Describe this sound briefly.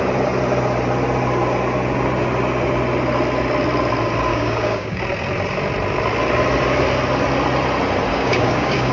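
A recorded engine sound running steadily at idle, with a constant low drone.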